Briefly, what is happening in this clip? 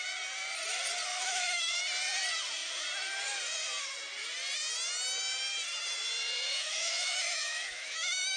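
Several 1/10-scale nitro RC touring cars' small two-stroke glow engines revving high, many overlapping and rising and falling in pitch as the cars accelerate down the straights and brake into corners.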